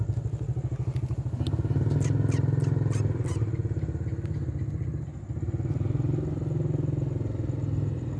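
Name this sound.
motorbike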